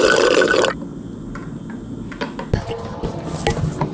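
Water being sucked through the straw spout of a plastic water bottle: a loud, even sucking noise that stops abruptly about a second in. A single sharp click follows later, then faint scattered ticks.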